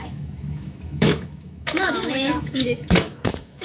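A child speaking briefly, with a sharp knock about a second in and two more close together around three seconds in.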